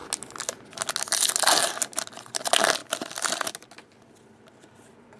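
Trading-card pack wrappers crinkled and torn open by hand, in two loud spells of crackling that stop about three and a half seconds in.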